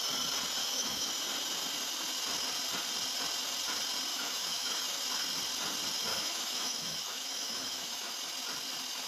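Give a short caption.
CNC milling machine drilling a pattern of small holes in a steel plate, its spindle running with a steady high hiss and whine.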